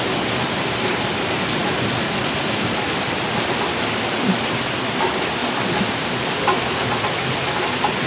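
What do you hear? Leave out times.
Thunderstorm: heavy rain falling steadily on a patio, lawn and swimming pool.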